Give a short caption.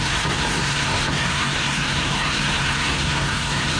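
Butter sizzling under chopped tomatoes, capsicum, peas and mashed potato frying in a pan, with a wooden spatula stirring and scraping against the pan in scattered light knocks. A steady low hum lies underneath.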